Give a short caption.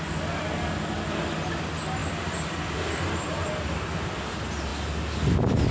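Steady low rumble of city traffic.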